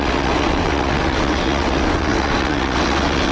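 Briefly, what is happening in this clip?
Steady jet-airliner noise from a parked Boeing 787-8 at the gate: a constant rushing drone with a held hum underneath, unchanging throughout.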